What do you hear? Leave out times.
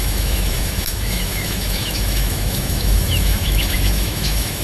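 Small metal clicks of a Victorinox Swiss Champ's tools snapping open and shut on their springs, three of them sharp and spread apart, with fainter ticks of handling in between, over a low rumble.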